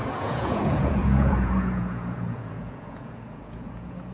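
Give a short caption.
A motor vehicle passing by.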